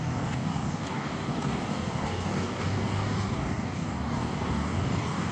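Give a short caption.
Steady road traffic noise of passing motor vehicles.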